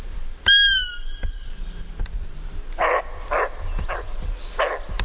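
Roe deer barking: a run of short, hoarse alarm barks in the second half, over wind rumbling on the microphone. About half a second in comes a single short, high whistled squeak.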